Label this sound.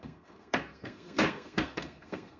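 wall panel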